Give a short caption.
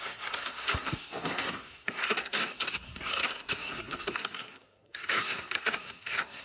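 Thick frost build-up inside a freezer being scraped off with a scraper blade.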